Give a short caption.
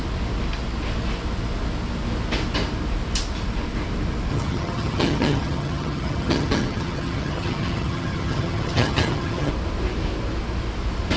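Train running along the track, heard from inside: a steady low rumble with irregular clicks and knocks from the wheels passing over rail joints.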